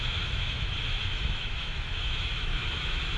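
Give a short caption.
Wind buffeting the rider's camera microphone on a moving motorcycle: a heavy, steady rumble with a hiss over it. The motorcycle's engine and tyre noise run underneath.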